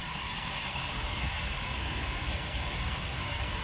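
Large diesel truck engine idling steadily, a continuous low rumble with an even hiss over it.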